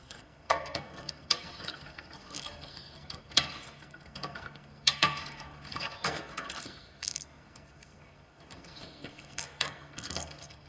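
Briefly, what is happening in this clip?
A hand deburring tool's swivel blade scraping the edges of freshly drilled holes in a square metal tube, in a series of short scrapes and small clicks with brief pauses between strokes.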